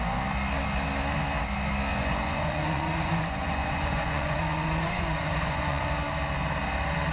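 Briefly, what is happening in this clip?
Engine of a caged dirt-track racing car heard from onboard, running hard throughout, its pitch dropping and climbing back several times as the driver lifts off and accelerates again.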